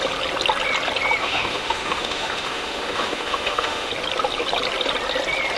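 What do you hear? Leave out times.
Steady trickling, flowing water.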